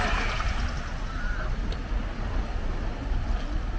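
Steady outdoor background noise with a low rumble and a soft hiss, and no clear single sound standing out.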